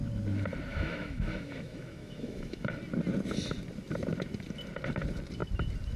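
Footsteps through dry grass and brush, with bare branches scraping and twigs snapping in a series of sharp clicks in the second half, over a low rumble of movement against the microphone.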